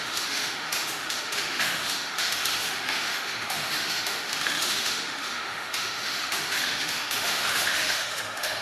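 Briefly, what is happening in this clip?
Many small balls rolling and swirling around the clear plastic funnel bowls of a plastic marble run and dropping through its tubes. The result is a continuous clatter of dense, overlapping clicks and taps.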